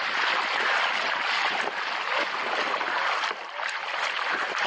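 Water splashing and trickling around a kayak being paddled, with a few light knocks.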